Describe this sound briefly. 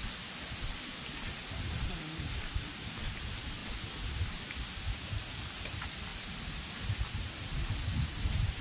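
A steady, high-pitched insect drone, over low, irregular thuds from walking.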